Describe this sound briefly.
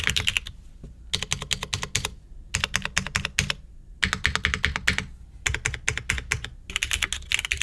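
Custom mechanical keyboards typed on steadily in a sound test, a fast run of sharp key clicks, including a Geonworks F2-84 with Cherry Nixie switches built plateless and with a POM plate. The sound breaks off for short gaps several times between takes. The plateless build is quieter and lets the FR4 circuit board's own sound come through, while the plated build is louder and fuller.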